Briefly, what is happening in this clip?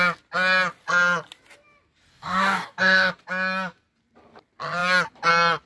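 Brown Chinese geese honking, short loud calls in quick runs of three or four with brief pauses between runs; the geese are hungry.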